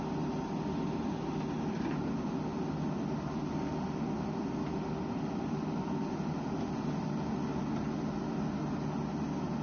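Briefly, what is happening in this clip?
JCB 3DX backhoe loader's diesel engine running steadily under load while the backhoe digs, with a few short sharp knocks scattered through.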